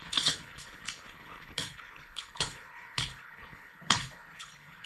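Close-up eating sounds: irregular sharp clicks and smacks, about ten in five seconds, from chewing noodles and momos and a fork working on the plate.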